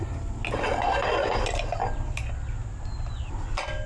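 Metal clinks and scraping as a pressure cooker whistle weight is pushed down onto the vent pipe of the cooker lid and the lid is lifted and turned over. There is a click about half a second in, a longer scrape with light metallic ringing around the middle, and a few more clicks near the end.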